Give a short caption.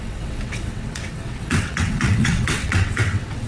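Kitchen handling sounds of a rubber spatula folding and scraping whipped cream in a plastic bowl.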